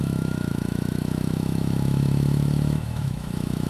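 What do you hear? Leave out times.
Suzuki Gixxer 150's single-cylinder engine running on the road.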